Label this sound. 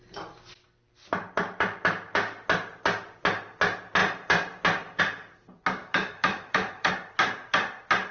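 hammer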